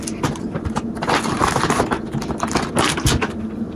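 Someone eating a chocolate square: quiet, irregular small clicks and ticks from chewing and from handling its foil wrapper.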